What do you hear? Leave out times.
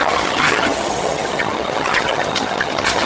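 Water running and trickling steadily.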